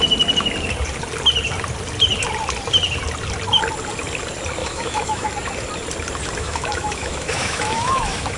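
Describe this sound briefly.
Garden ambience of steady trickling water with birds calling over it.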